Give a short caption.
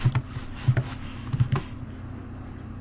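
Computer keyboard being typed on.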